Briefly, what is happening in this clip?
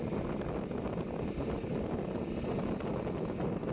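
Wind rushing over a phone microphone on a moving motorcycle, with the bike's engine running underneath as a steady, loud rumble.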